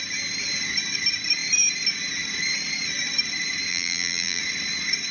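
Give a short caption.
Green enamel stovetop kettle whistling steadily at the boil, a shrill high tone with a slight waver.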